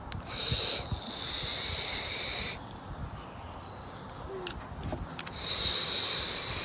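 Two long draws on a VooPoo Drag Mini sub-ohm vape with a UForce T2 tank: air and vapour hissing through the tank's airflow and firing coil, the first about two seconds long starting half a second in, the second starting near the end.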